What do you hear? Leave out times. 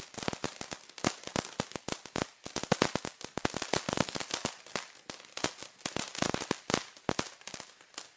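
Ground fountain firework burning, giving a dense, uneven crackle of rapid small pops and cracks as it sprays sparks.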